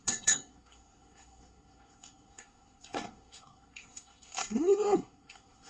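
Chopsticks clicking against dishes at a table: two sharp clicks near the start and another about two and a half seconds in. About four and a half seconds in comes a short hummed 'mmm' that rises and falls in pitch.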